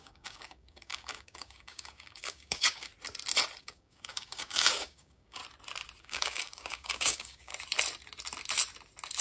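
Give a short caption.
Thin deli paper, painted with acrylic bronze paint, torn by hand into small pieces and crinkled between the fingers.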